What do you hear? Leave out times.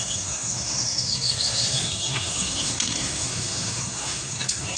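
Steady high insect drone over a low steady rumble.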